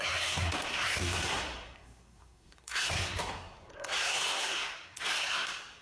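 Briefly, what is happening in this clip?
A toy RC stunt car's electric drive motors whirring, with its tyres running over a hard stone tile floor.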